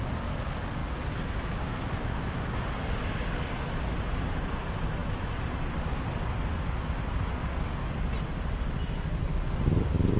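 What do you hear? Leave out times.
Road traffic close by: engines of cars and trucks running in a steady rumble.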